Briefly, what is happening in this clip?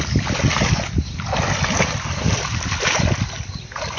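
Wind buffeting the microphone: an irregular low rumble that swells and drops in gusts.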